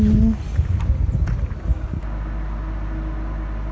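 A short hummed laugh, then irregular footsteps and handling knocks as a handheld camera is carried across pavement; about two seconds in these stop abruptly and give way to a steady low hum.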